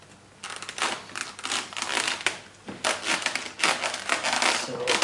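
Crinkling and rustling handling noise, starting about half a second in and going on irregularly, as the foam RC plane is gripped and shifted on a cardboard box lid.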